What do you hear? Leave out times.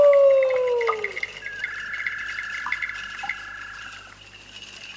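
A rooster crowing.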